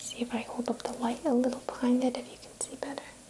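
A woman's soft voice speaking in a near-whisper for about three seconds, words unclear, with a couple of short sharp clicks near the end.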